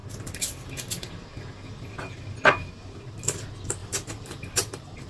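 Soft, scattered clicks and crackles of peeling and eating cooked prawns with the fingers, with one sharper click about halfway through.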